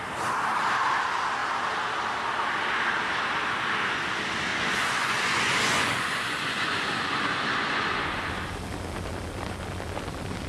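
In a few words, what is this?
car, drone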